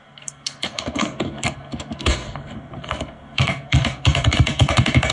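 Keys of a mini mechanical keyboard with spring switches being pressed. First come a few scattered clacks, one much louder than the rest. From about three and a half seconds in it turns to fast, continuous typing.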